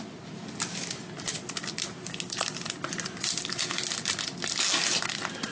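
Plastic foil wrapper of an Upper Deck hockey card pack being torn open and crinkled by hand, in quick irregular crackles, loudest about four to five seconds in.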